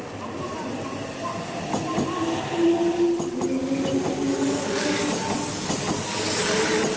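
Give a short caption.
Meitetsu 2000 series μSKY electric train running past the platform, building up as it approaches and easing off as it goes. Its wheels rumble and click over the rail joints.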